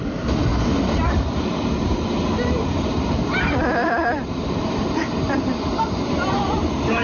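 Children bouncing inside an inflatable bounce house, with irregular thumps on the vinyl over the steady noise of its electric inflation blower. Children's voices are mixed in, with a call about halfway through and a laugh near the end.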